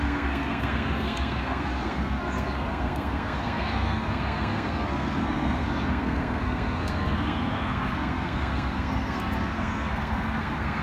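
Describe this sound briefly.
Outdoor ambience: a steady distant engine drone with a low wind rumble on the microphone.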